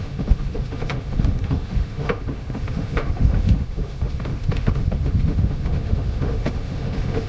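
Cycle rickshaw rolling over a rough dirt lane, its frame and fittings rattling with irregular clicks and knocks over a steady low rumble.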